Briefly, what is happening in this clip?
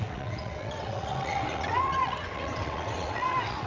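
Basketball game on a hardwood gym floor: a ball bouncing as it is dribbled, and many short sneaker squeaks as players cut and stop. Background voices echo in the large gym.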